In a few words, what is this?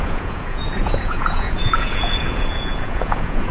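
crow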